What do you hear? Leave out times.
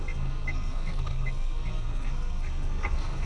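Car engine and road noise heard from inside the car: a steady low rumble.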